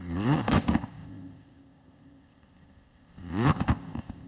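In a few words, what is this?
car engine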